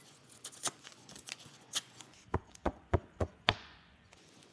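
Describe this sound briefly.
Hook-and-loop (Velcro) tape being ripped apart and pressed together by hand, in several short runs of ripping noise with quick crackling clicks between.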